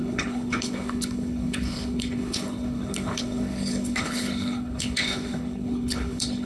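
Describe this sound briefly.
Metal spoons and forks clinking and scraping against plates as leftover food is scooped up, in irregular sharp clicks, over a steady low hum.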